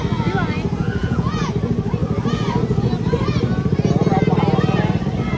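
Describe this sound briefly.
Small motorcycle engines running steadily at low speed, crawling alongside a street crowd, with many people's voices calling and talking over them.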